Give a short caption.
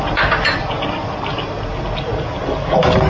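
Kitchen clatter.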